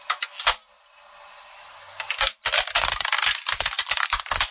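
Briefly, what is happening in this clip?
Objects crushed one after another under a car tyre: a toy plastic ukulele, a rubber chicken toy and a red jelly. Each gives a dense run of cracking, snapping and crunching, and short silences fall between them.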